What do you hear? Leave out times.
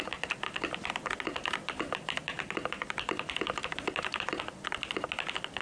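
Fast continuous typing on an Iron180 mechanical keyboard with stock aeboards Raed switches on a brass plate, with plate foam, a tape mod and case dampening, IFK Comfy keycaps and lubed Staebies stabilizers. The keystrokes run in a dense stream with a few brief pauses, and the case dampening covers the case's hollowness.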